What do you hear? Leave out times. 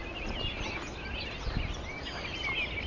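Many small birds chirping and twittering at once, a dense stream of short, quick high calls, over a low rumble.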